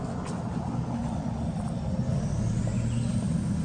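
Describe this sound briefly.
Steady low hum of a running engine.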